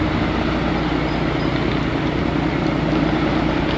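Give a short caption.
Police launch's engine running steadily as the boat motors past, a constant drone with a low hum.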